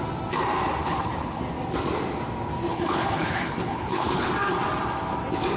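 Tennis ball being hit in a rally on an indoor court: four sharp racket strikes and ball bounces about a second apart, echoing in the large hall, with a few fainter knocks near the end.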